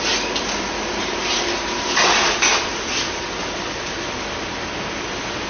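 Steady background rumble and hiss inside a subway car, with two sharp knocks close together about two and two and a half seconds in, and a few faint clicks.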